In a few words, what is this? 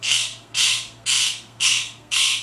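parakeet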